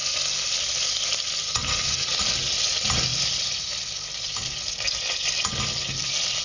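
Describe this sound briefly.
Hot melted butter sizzling in a stainless steel pot as drained cottage cheese is tipped into it from a colander, with a few knocks against the pot.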